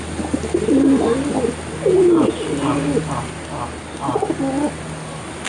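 Domestic pigeons cooing, a run of low, wavering coos from several birds between about a half and four and a half seconds in.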